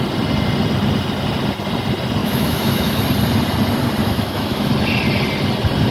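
Diesel multiple unit standing with its underfloor engines idling: a steady low rumble, with a faint high hiss joining about two seconds in.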